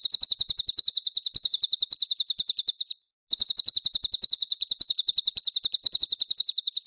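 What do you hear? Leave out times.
Crested jay (cililin) calling.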